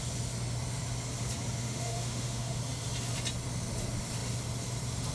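Hand-held hot-air plastic welder running steadily, a low hum with an even rush of hot air, as it heat-welds the seam of a PVC/TPO roofing membrane patch.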